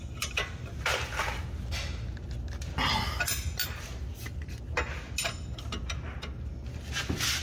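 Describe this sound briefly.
Irregular metal clinks and knocks of hand tools and parts being handled during work on a car's front wheel hub, over a steady low hum.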